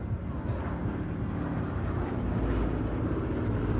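Boeing B-17 Flying Fortress flying past low with its four Wright R-1820 Cyclone radial engines running in a steady deep drone. It grows gradually louder as the bomber comes nearer.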